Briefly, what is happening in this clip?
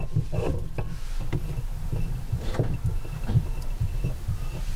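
An adjustable wrench unscrewing the braided supply-line nut from a chrome angle stop valve under a sink.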